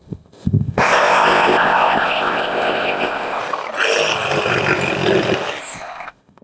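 Jigsaw cutting a notch into a wooden rafter. After a few light knocks, the saw starts about a second in and cuts steadily for about five seconds, easing off briefly partway through, then stops.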